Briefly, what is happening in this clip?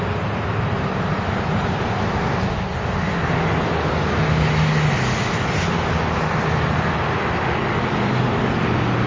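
Steady road traffic: cars passing with continuous tyre and engine noise.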